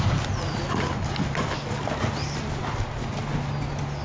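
A horse's hoofbeats on the soft sand footing of a covered arena, as the horse is ridden through a dressage test, with a few sharper clicks between about a half and one and a half seconds in.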